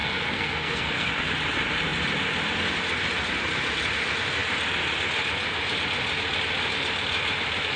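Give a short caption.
Small silage round baler and wrapper running, a steady, unbroken mechanical noise.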